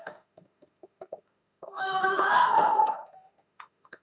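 Scattered short, irregular clicks. About two seconds in comes a louder, noisier sound lasting over a second, which is the loudest thing heard.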